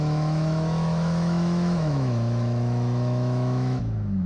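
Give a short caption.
Volvo B230 2.3-litre four-cylinder engine pulling the car, heard from inside the cabin, fitted with a higher-lift, longer-duration A camshaft that makes it run lumpier.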